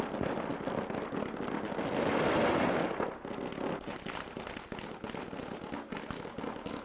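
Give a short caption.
A long string of Chinese firecrackers going off in rapid, continuous crackling pops.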